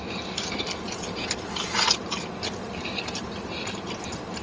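A person chewing and eating waffle fries, with small crunches and soft mouth sounds and a sharp click about one and a half seconds in.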